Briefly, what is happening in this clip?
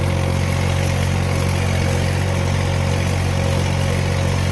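A steady, unchanging low machine drone, with a faint higher hum above it.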